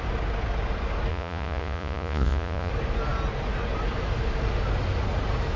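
Steady rumble of idling vehicle engines and road traffic, with a single sharp knock about two seconds in.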